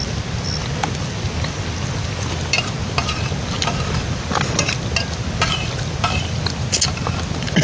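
Scattered small clicks and taps of coral rubble shifting as a long-tailed macaque handles its food and moves on a rocky beach, with a sharper knock about seven and a half seconds in, over a steady low background rumble.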